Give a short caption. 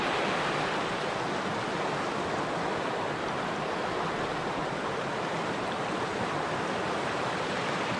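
Steady rush of flowing river water.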